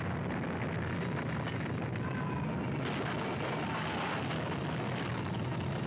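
Deep, continuous rumble of an earthquake tremor shaking a timbered mine tunnel.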